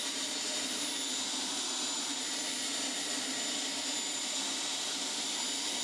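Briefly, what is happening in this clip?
Model jet turbine engine idling steadily at about 35,000 rpm: a constant rushing hiss with steady high-pitched whine tones.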